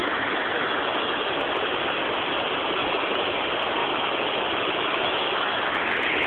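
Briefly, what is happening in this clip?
Waterfall water rushing steadily over the rocks of a natural waterslide, a loud continuous roar of white water.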